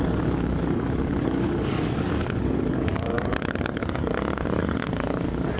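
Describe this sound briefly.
Motorcycle engines of a large group ride running at road speed, close by and all around, with engine pitch rising and falling as the bikes throttle and ease off over a steady rushing noise.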